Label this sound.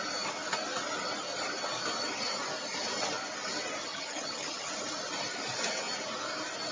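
vacuum cleaner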